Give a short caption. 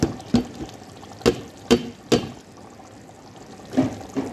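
Thick onion gravy pouring from a plastic tub into a large aluminium pot of boiling stock, a steady liquid pouring and bubbling.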